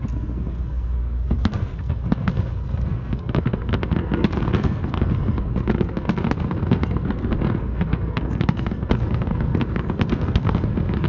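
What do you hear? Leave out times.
Fireworks display.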